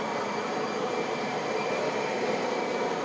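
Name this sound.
vacuum cleaner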